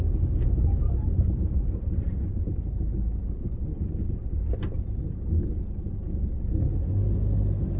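Toyota Hilux engine running with a steady low rumble as the truck creeps forward slowly, heard from inside the cab, with one sharp click about four seconds in.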